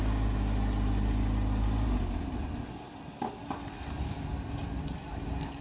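Off-road 4x4 SUV engine pulling steadily under load as the truck crawls over boulders. About two seconds in it eases off and drops to a much quieter low running, with a short knock near the middle.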